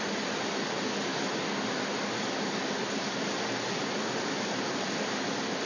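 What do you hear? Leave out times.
Steady rushing of water circulating in a marine aquarium, an even noise that does not change.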